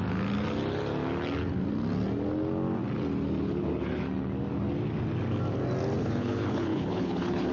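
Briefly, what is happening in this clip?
Several motorcycle engines running together and revving, their pitch repeatedly rising and falling.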